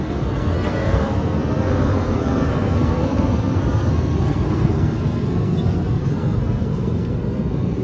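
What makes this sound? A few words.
traffic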